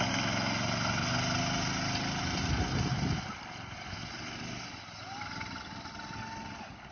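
Small gasoline engine of a go-kart running close by. About three seconds in it drops suddenly to a fainter, distant running as the kart moves off.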